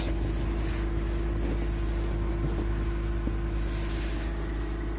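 Hyundai Solaris engine running steadily in deep frost, a constant low hum with a steady tone over it.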